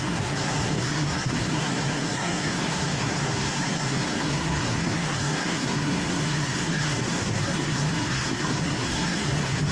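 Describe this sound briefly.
Steady, loud drone of running machinery: a continuous low hum under a wide hiss.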